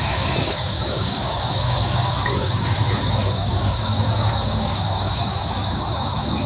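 Steady, high-pitched insect chorus that runs on without a break, with a faint low hum beneath it.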